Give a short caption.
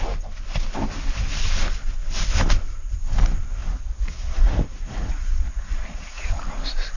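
Footsteps through tall grass and the rustle of a leafy camouflage suit brushing against it, in quick irregular crunches and swishes, over a low rumble on the body-worn microphone.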